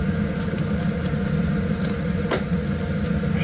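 Steady drone of a laminar flow cabinet's fan blowing filtered air over the work bench, with a few light clicks and taps of plastic culture containers being handled.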